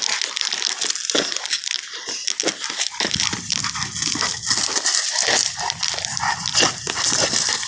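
Tall grass rustling and crackling as it is pushed through, with a low rumble joining in about three seconds in.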